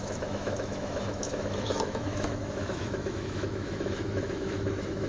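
Whirlpool washing machine draining at the start of its spin cycle: rinse water gushes from the drain hose into a laundry sink over the machine's steady pump and motor hum.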